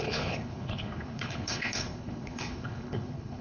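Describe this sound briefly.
A person slurping instant ramen noodles.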